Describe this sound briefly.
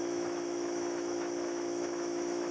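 Small motorcycle engine running at a steady cruising speed, heard from the rider's position. It is an even drone that holds one pitch throughout, over a steady hiss.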